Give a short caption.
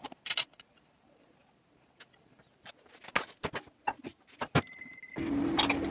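A metal spoon clinks and scrapes against a glass mixing bowl while vegetables are stirred, with sharp ringing clinks over a steady low hum.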